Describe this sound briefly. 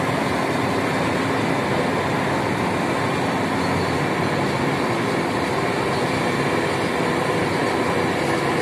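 Steady, unbroken heavy-machinery noise from a P&H electric rope shovel digging into the bank, hoisting its loaded dipper and swinging it over a haul truck.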